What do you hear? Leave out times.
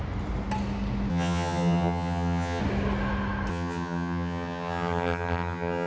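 Badminton rackets striking a shuttlecock during a doubles rally.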